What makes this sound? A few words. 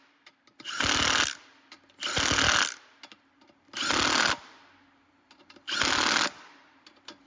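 impact gun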